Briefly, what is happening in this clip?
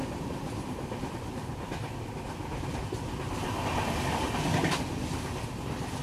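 Passenger train running at speed, heard from on board: a steady rumble of wheels on track with irregular clacks over the rail joints.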